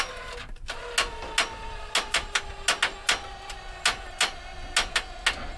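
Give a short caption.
Recovery rig's lifting gear working under a running engine.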